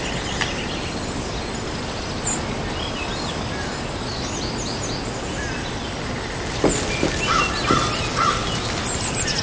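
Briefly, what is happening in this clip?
Forest ambience: many small birds chirping and calling over a steady background hiss.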